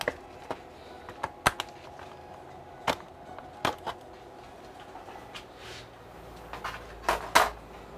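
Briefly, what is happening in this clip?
Retaining clips of a 16-inch MacBook Pro's aluminium bottom case snapping loose as it is pried off with a plastic pry tool: a series of sharp, irregularly spaced clicks.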